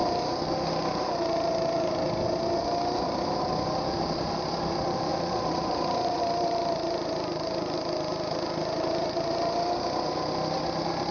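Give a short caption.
Small Briggs & Stratton engine on a homemade chain-drive wagon running under way, its pitch rising and falling slowly in waves as the throttle is opened and eased round the laps.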